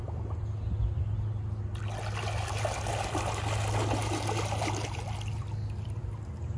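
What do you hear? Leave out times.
Dolphin Nautilus robotic pool cleaner working at the pool's waterline over a steady low hum.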